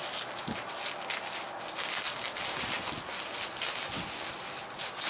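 Plastic bubble wrap crinkling and crackling as it is pulled and unwrapped by hand.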